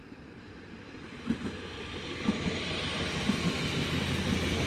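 A DB class 442 Talent 2 electric multiple unit approaches and runs past, growing steadily louder. Its wheels thump on the rails about once a second.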